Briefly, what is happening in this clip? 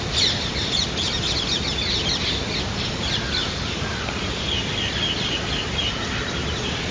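Small birds chirping rapidly and high-pitched.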